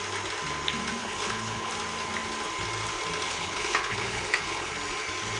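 KitchenAid Artisan stand mixer running steadily, its beater creaming butter in the steel bowl as eggs are added, with a thin steady whine over the motor sound. A few light clicks along the way.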